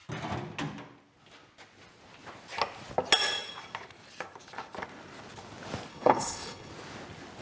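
Clicks, knocks and light clatter from a small metal slide-room motor being handled and shifted in a steel bench vise. About three seconds in there is one bright metallic clink that rings briefly.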